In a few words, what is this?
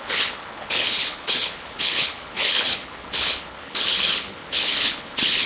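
spray can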